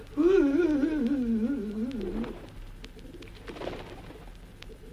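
Pigeons cooing: a wavering, rolling coo lasting about two seconds, then fading to a faint background.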